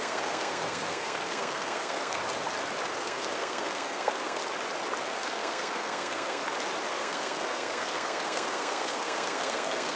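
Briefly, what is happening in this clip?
Steady rain ambience: an even hiss of rain falling on a surface, with faint scattered drop ticks.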